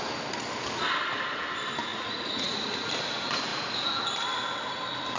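Badminton rally: irregular sharp racket hits on the shuttlecock and footfalls, with short high squeaks from shoes on the court floor.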